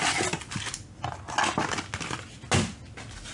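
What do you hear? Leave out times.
Foil trading-card packs from a Panini Mosaic basketball blaster box being torn open and their wrappers crinkled.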